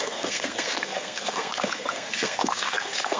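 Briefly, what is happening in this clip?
Shallow field water trickling and gurgling, with scattered small splashes and clicks.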